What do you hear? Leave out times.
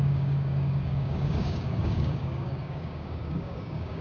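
Scania K230UB bus's five-cylinder diesel and drivetrain heard from inside the passenger saloon while under way.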